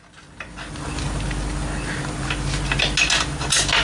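Light metallic clicks and clatter of a steel U-bolt being slid through the holes of a motorcycle skid plate. A few sharp clicks come in the second half, over a faint low hum.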